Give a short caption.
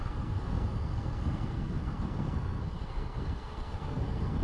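Benelli BN 125's single-cylinder engine running at speed on the road, with a steady rush of wind and road noise.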